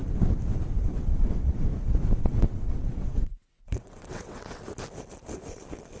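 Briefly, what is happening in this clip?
Bristle brushes rubbed directly over a Zoom recorder's microphone capsules.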